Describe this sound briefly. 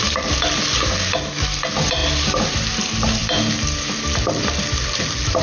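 Sliced onions and ginger sizzling steadily in hot cooking oil in a pot, with a few sharp knocks along the way.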